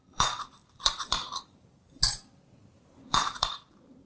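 A metal spoon clinking against glass, about six short, sharp clinks at irregular intervals, as spermaceti substitute is scooped from a glass jar into a glass beaker.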